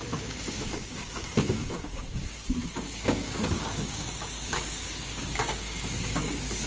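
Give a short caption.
Fully automatic N95 cup-mask machine line running: pneumatic cylinders hissing and mechanisms clacking at irregular intervals over a steady machine noise.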